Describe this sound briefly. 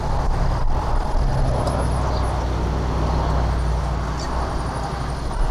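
Outdoor nest-cam sound: a low rumble underneath.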